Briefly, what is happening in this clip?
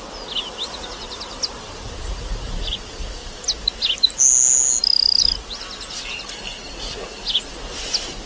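Grassland sparrow singing: thin, high, short notes and quick insect-like series of notes.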